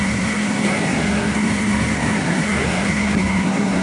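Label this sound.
boat engine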